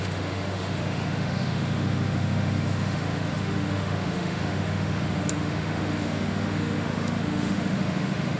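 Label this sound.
motor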